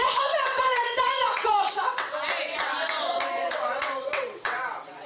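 A woman singing and calling out fervently through a microphone, with steady hand clapping in time, about two to three claps a second. The clapping and voice stop about four seconds in.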